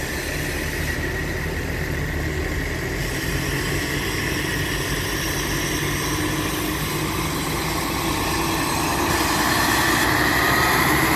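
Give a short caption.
Street traffic with a city bus and an articulated tram passing.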